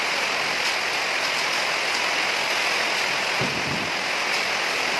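Steady rushing hiss that holds at one level throughout, with a brief low bump about three and a half seconds in.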